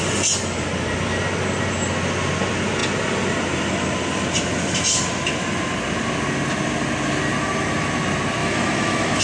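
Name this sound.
dump truck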